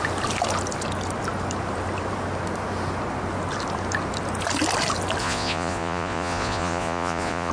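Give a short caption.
Lake water splashing and trickling in short, scattered bursts as a hand dips into the shallow water at the shore.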